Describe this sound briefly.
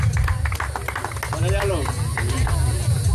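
Voices of an onlooking crowd.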